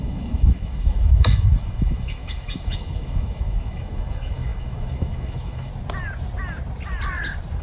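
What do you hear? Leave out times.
Wind rumbling on the microphone.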